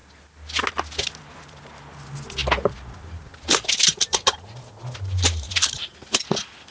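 Scattered light knocks and clicks of wood and metal as glued wooden seat laminations are set in place and F-clamps are handled and fitted, with a soft low rumble of wood sliding on the bench twice.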